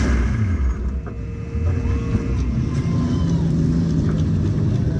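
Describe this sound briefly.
Street stock race car's V8 engine idling, heard from inside the car.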